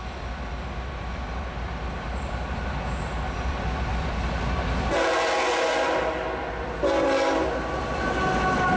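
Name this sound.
freight train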